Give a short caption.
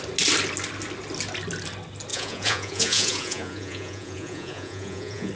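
Water running from a tap into a bathroom sink.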